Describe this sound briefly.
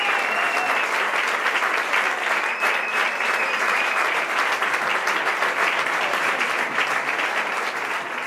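Audience applauding and cheering after a performance.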